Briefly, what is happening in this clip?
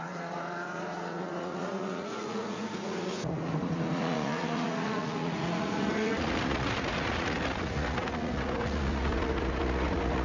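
Onboard sound of a Juno SSE CN LMP-CN sports prototype's Honda 2.0-litre racing engine pulling hard.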